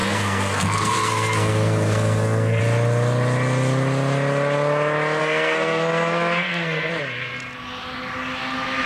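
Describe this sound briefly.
Two rally cars passing one after the other at speed.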